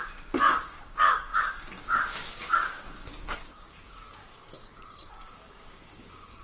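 A crow cawing, about six harsh caws in the first three seconds. After that it is quieter, with a few faint crackles from the wood fire and a thin steady tone.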